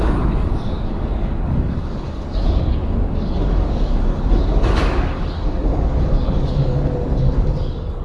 縣道156, 鹿場里, Xiluo Township - Under the highway
Under the highway, Traffic sound, sound of birds